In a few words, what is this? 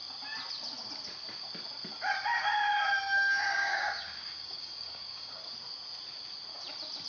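rooster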